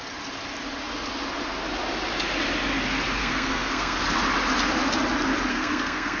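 A passing vehicle: its noise swells to a peak about five or five seconds in and then fades, with a steady low hum under it.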